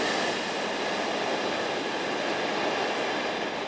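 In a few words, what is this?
freight train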